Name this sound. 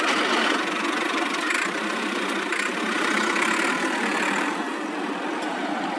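tractor engine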